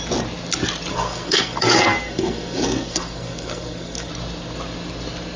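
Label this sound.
cutlery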